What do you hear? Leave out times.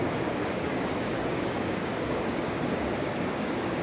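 River water rushing over rapids: a steady, unbroken rush.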